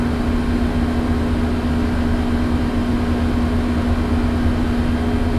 Austin, Crow Ln., Building air-conditioner
USA, Texas, Austin, Building air conditioner, Night, Binaural
TX, USA, 8 November 2011